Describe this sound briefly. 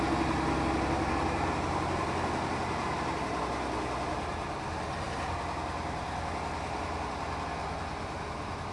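Mercedes-Benz O302 coach's rear-mounted diesel engine idling steadily, with no revving; its mechanics are described as in perfect condition.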